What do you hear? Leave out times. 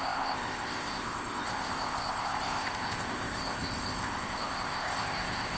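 Outdoor ambience.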